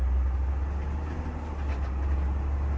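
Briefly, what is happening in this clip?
A school bus engine rumbles inside the cab and grows louder as the bus pulls away and gathers speed.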